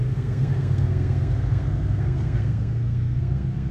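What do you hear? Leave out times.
A motor vehicle passing by.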